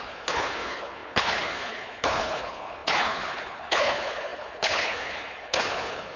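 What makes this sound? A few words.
slaps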